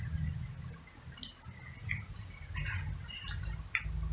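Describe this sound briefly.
Grey tabby kitten crunching dry kibble off the ground: faint, scattered crisp clicks and crackles, with a low rumble underneath.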